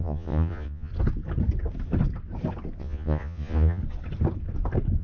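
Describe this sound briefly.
Wind buffeting the microphone outdoors: a loud, uneven low rumble that rises and falls in gusts.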